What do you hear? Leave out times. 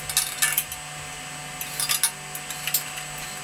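Scattered metal clinks, taps and light scrapes from a cheap steel kettle barbecue being put together by hand: screws, legs and fittings knocking against the thin metal bowl.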